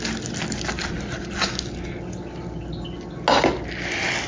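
Chef's knife sawing through a smoked rib roast on a plastic cutting board, faint, with one sharp knock about three seconds in.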